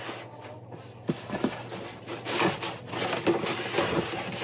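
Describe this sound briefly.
Foam packing and cardboard being handled and pulled out of a shipping box.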